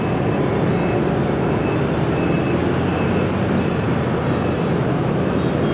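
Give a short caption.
Steady din of heavy street traffic in a jam, mostly motorbike engines running together, with a few faint horn beeps.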